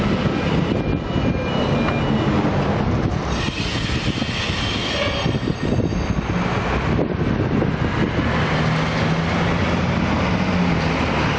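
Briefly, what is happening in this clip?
V set double-deck electric intercity train rolling past over a level crossing.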